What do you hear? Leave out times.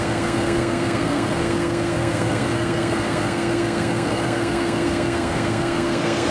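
Heavy diesel engines of large farm machinery running steadily at close range.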